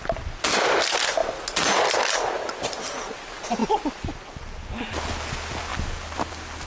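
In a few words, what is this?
shotgun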